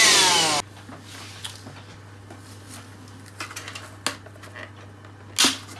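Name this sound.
handheld vacuum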